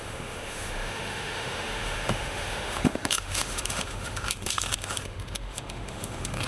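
Handling noise as the camera is moved about inside an idling car: scattered clicks, knocks and rustling over a low engine hum, with most of the knocks in the second half.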